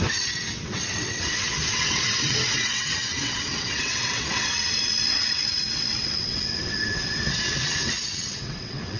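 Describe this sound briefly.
Freight cars rolling past close by: a steady rumble and clatter of steel wheels on the rails, with thin wheel squeals that come and go several times.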